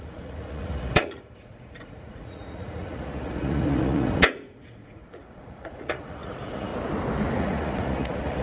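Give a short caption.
A hammer striking a hand-held steel punch against a steel crane part.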